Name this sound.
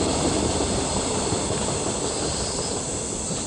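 freight train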